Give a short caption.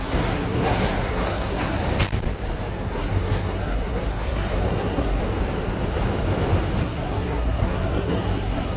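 R160 New York City subway train pulling into a station.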